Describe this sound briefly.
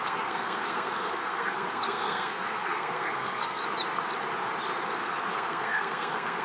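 Outdoor nature ambience.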